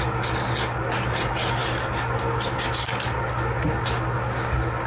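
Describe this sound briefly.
Small scissors snipping around flower stickers on a paper sticker sheet: a string of quick, irregular snips with light paper rustling and rubbing.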